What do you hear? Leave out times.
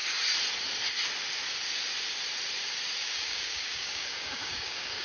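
Air hissing out of an inflatable paddleboard's open valve as the board is deflated.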